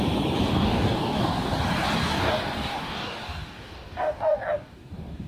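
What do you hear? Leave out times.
Surf washing up a sandy beach, with wind on the microphone.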